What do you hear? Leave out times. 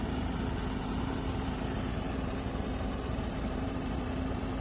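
Engine of a compact 10x15 horizontal directional drilling rig running steadily with a constant hum while the rig drills.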